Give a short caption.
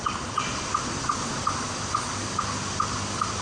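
An animal calling without a break.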